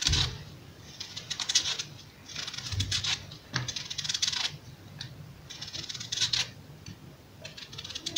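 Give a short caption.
Kitchen knife slicing a peeled raw potato into paper-thin chips by hand.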